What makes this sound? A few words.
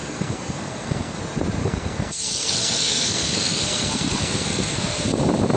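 train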